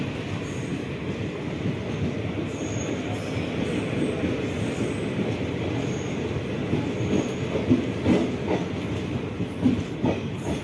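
Passenger train running along the track: a steady rumble of wheels and coaches, with a few sharp clacks of the wheels over rail joints or points about two thirds of the way in.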